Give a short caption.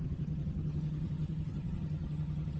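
2017 Yamaha FZ-10's crossplane inline-four engine idling steadily.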